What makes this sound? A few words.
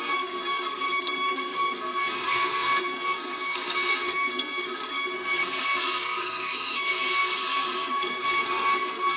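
wood lathe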